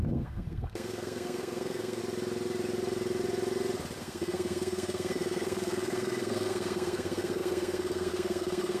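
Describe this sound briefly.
New Honda 90 four-stroke outboard motor running steadily under way.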